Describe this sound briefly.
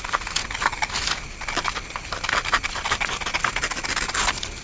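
Scissors cutting a paper sewing pattern, with faint, irregular snipping and rustling of the paper as it is cut and handled.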